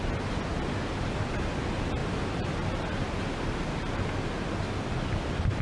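Steady wind noise buffeting an action camera's microphone on a moving catamaran's deck, with a couple of low thumps near the end.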